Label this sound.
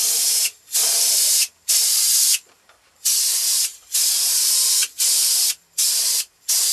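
airbrush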